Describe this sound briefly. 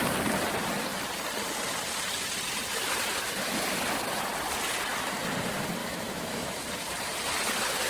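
Ocean surf.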